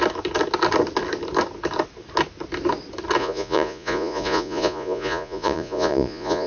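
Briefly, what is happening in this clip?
A small Phillips screw being driven into a plastic battery box cover with a precision screwdriver: a faint, rapid run of clicks and scratches as the bit turns.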